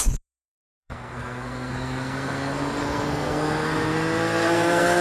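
Motorcycle engine approaching, its pitch and loudness rising steadily as it accelerates out of a corner. It is loudest near the end.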